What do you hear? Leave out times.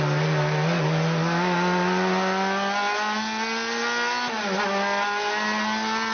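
Renault Clio 2 Superturismo race car engine under hard acceleration, heard from inside the cockpit.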